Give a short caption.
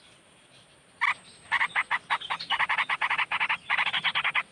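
An animal's rapid chattering call.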